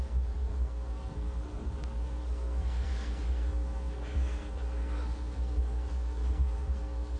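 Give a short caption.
Steady electrical hum in the recording, a low drone with a buzz of fixed higher overtones.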